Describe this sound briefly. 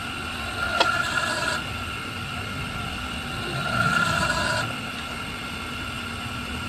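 Hydraulic wheel-straightening rig running with a steady mechanical hum as the ram presses a dent out of an alloy rim.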